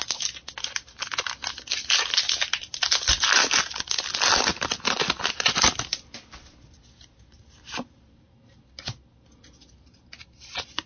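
Foil booster pack wrapper of a Pokémon trading card pack being torn open and crinkled, a dense crackling rip for about six seconds. Then a few light, separate clicks.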